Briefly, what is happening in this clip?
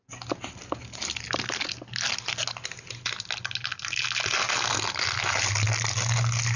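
Plastic wrapper of a cheese slice crinkling and rustling as it is handled and peeled open.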